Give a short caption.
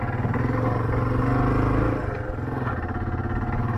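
Motorcycle engine running under way, its revs rising and falling several times as the bike speeds up and slows.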